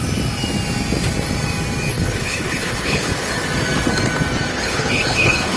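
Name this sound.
jet turbine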